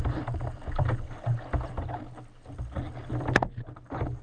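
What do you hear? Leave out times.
Choppy sea waves slapping and knocking against a fishing kayak's hull, with irregular splashes and thumps over a low rumble.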